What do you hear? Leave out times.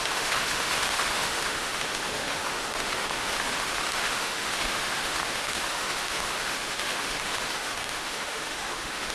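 Steady rain falling.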